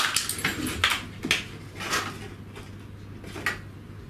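Metal pipe clamps being unpacked by hand: rustling of packaging and light clicks and clinks, dense for about the first second and a half, then a few separate clicks.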